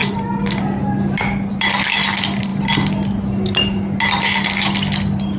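Ice cubes clinking and clattering into small glass tumblers: rattling bursts a couple of seconds apart, with single sharp clinks between them.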